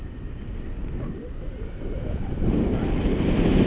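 Wind rushing over the camera's microphone during a tandem paraglider flight, a low rumbling buffet that grows louder for the last second or so.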